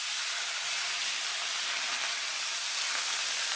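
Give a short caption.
Two whole flatfish frying in hot oil in a wide steel pan, a loud, steady sizzle.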